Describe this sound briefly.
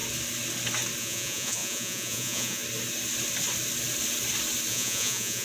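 Sliced pork lung and heart frying in a hot nonstick wok with a steady sizzle. A wooden spatula stirring the pieces gives a few faint scrapes and taps against the pan.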